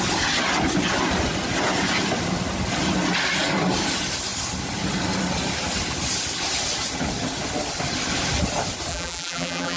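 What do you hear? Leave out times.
High-pressure water jet from a pressure-washer lance hissing as it blasts a car's tyre, steel wheel and wheel arch. The spray noise rises and falls as the jet sweeps across the different surfaces.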